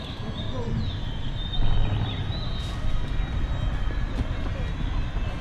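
Roadside ambience: a steady low rumble of distant traffic, with faint high chirps over it.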